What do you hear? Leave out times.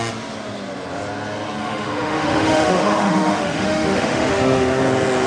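Minimoto pocket-bike engines buzzing at high revs, their pitch rising and falling as the riders ease off and accelerate through the corners.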